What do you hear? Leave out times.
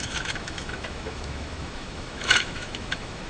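Scattered knocks, clicks and scratchy rustles from handling a ribbed plastic dumpster lid and the trash inside.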